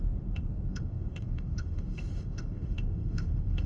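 Turn-signal indicator ticking steadily, about two to three clicks a second, signalling a left turn, over low road and tyre rumble inside a NIO electric SUV's cabin.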